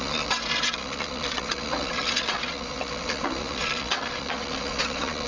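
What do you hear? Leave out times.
Diesel engine of a John Deere 333G compact track loader running steadily while it carries and sets down a big red oak log.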